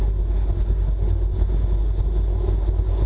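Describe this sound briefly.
Steady wind rush over the microphone of a road bike ridden at racing speed, mixed with continuous tyre noise on the asphalt.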